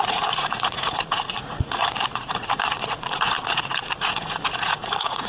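Wire twist ties being untwisted and pulled through holes in a cardboard packaging insert: irregular scratchy rustling with many small clicks as the ties rub and snag on the card.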